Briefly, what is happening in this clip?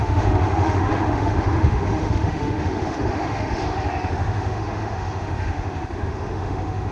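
Diesel-hauled freight train approaching with its engine running steadily.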